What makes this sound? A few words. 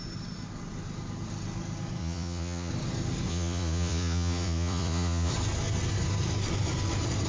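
rumble and beeping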